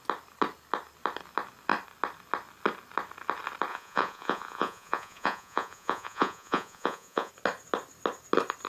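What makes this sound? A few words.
radio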